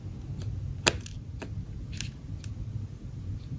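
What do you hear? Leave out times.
Metal tweezers setting square resin diamond-painting drills onto the canvas one at a time.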